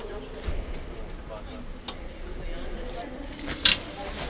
Gare Aéroport Charles De Gaulle 2 - TGV - destination Strasbourg
Train arrives at the Charles De Gaulle Airport train station... on the way to Strasbourg...
11 November, ~12:00